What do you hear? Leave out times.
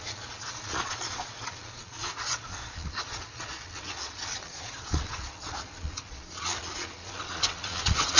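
Cardboard packaging being handled and opened by hand: irregular rustling, scraping and tapping of the box, over a low wind rumble on the microphone.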